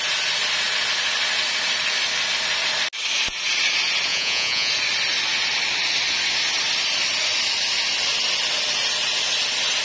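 Band sawmill running with a steady, high whirring hiss that cuts out briefly about two and a half seconds in.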